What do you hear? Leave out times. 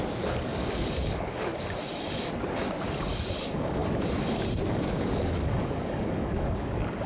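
Gusty wind buffeting the microphone over choppy lake water lapping at the shore: a steady rushing noise that swells and eases.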